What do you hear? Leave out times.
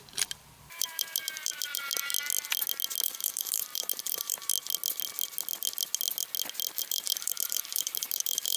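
Mallet driving a wood chisel into a green ironbark log to cut a mortise.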